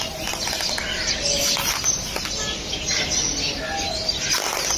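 Birds chirping in short calls, with scattered sharp clicks and a flurry of clicks about four and a half seconds in.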